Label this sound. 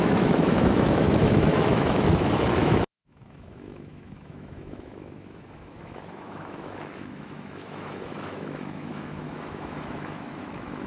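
helicopter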